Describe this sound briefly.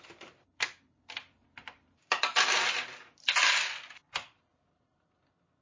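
LEGO Technic plastic parts clicking and snapping together by hand: pins pushed into beams and panels fitted onto a hull, in many separate sharp clicks.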